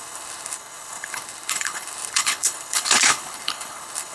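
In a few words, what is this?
glue gun handling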